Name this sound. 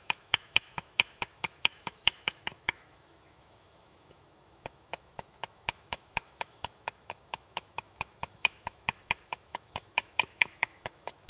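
hatchet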